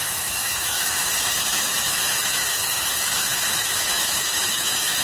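POSEAG portable dog blow dryer running at its fourth fan level: a steady, even rush of air.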